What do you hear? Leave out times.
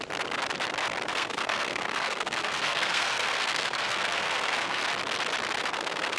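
Wind rushing over the microphone of a bicycle-mounted camera while riding at speed: a loud, steady rushing noise.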